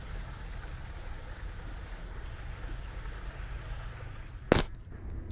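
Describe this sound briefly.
Steady outdoor background noise.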